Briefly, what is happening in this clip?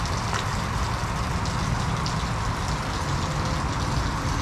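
Steady low rumble of outdoor background noise.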